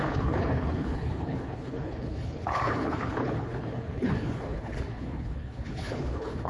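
Bowling alley: a steady low rumble of balls rolling down the lanes, broken four times by sudden crashes of pins being struck, each with an echoing tail.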